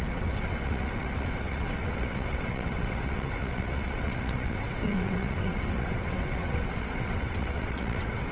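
Steady hum inside a car's cabin, from the running engine and air-conditioning fan. A brief low hummed note from the man comes about five seconds in.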